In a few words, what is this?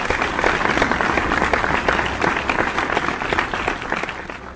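applause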